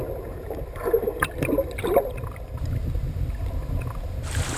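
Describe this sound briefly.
Underwater audio from a submerged camera: a muffled low rumble with scattered clicks and ticks.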